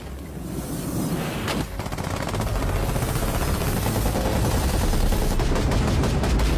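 Rapid, continuous machine-gun fire from several guns, growing louder after about two seconds.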